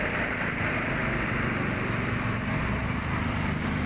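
Slow, dense street traffic passing close: truck and motorcycle engines running right beside the microphone in a loud, steady drone.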